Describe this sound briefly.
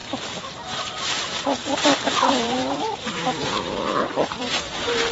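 A flock of chickens clucking softly, with short calls scattered throughout and frequent faint clicks.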